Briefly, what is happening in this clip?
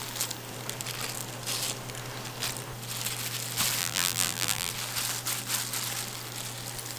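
Clear plastic food gloves crinkling and rustling.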